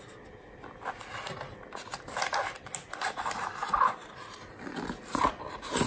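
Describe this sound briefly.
Cardboard box being handled and opened by hand: irregular scraping and crackling of the flaps with several sharp clicks.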